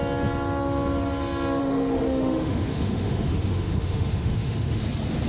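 Diesel freight locomotive's air horn sounding a loud chord that dips slightly in pitch as the locomotive passes and stops about two seconds in. After it comes the steady rushing rumble of freight cars rolling past at speed.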